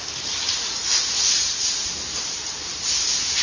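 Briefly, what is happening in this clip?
Water spraying steadily from a garden hose onto a horse being washed down, with a few dull knocks along the way.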